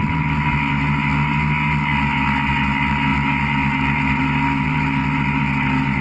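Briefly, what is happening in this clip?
Tricopter's electric motors and propellers humming steadily as picked up by its onboard camera, the pitch shifting a little now and then as the throttle changes.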